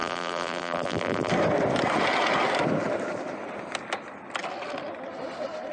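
Sur-Ron Light Bee X electric dirt bike riding over dirt: the whine of the electric motor and chain drive under wind and tyre noise, which dies down about halfway through as the bike eases off. A few sharp clicks follow, over a quieter steady hum.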